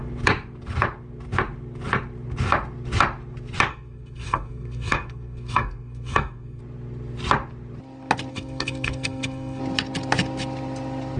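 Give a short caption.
Chef's knife cutting an onion on a wooden cutting board: a few irregular knocks as it is sliced.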